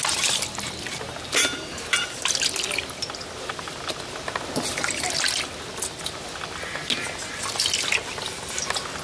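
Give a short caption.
Water splashing and dripping in a steel plate as rohu fish heads are rubbed and washed by hand.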